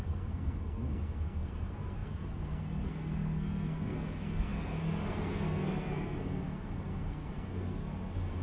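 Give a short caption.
Steady low rumble of a running vehicle engine, with another vehicle passing by.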